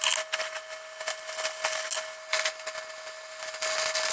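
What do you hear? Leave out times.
A small plastic packet handled and opened by hand: crinkling with sharp clicks.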